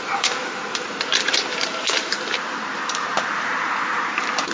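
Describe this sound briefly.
Scattered sharp small clicks and knocks, as of light hardware being handled.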